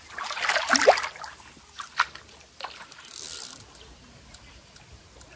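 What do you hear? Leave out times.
Water splashing in two short bursts.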